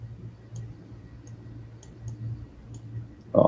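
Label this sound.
clicks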